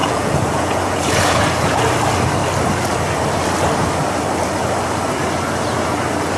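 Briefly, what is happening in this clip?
Small waves washing onto the beach, with steady wind on the microphone.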